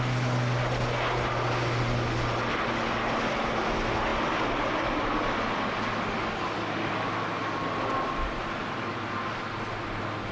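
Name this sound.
aircraft engine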